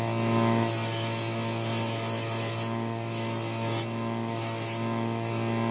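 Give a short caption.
Electric bench grinder running with a steady motor hum while a rusty steel garden trowel blade is pressed against its abrasive wheel in several strokes, each a rasping hiss of rust and metal being ground off, with short pauses between strokes.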